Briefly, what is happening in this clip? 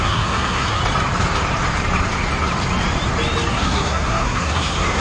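Model railway train running on the layout: a steady hum and rumble of motor and wheels, with a few faint high chirps.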